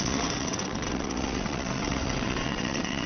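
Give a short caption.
Scooter engine running on the move, its pitch rising and falling as the rider speeds up and eases off, under a steady rush of road and wind noise.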